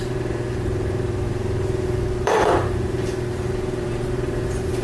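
One sharp knock of kitchenware against a skillet about halfway through, ringing briefly, over a steady low hum.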